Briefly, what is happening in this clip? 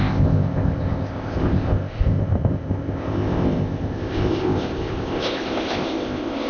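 GE CF6-80C2 turbofan engines of a FedEx Boeing 767-300F freighter on final approach, a steady jet noise with a held low hum.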